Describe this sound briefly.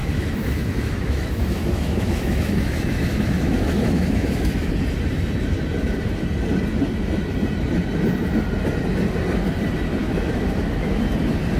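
Freight cars of a long train rolling past at speed: a steady, loud rumble with the clatter of wheels over the rail joints.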